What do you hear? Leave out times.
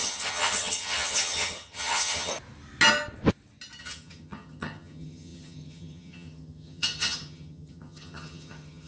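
Loose steel bolts and hand tools clinking and rattling as they are picked up.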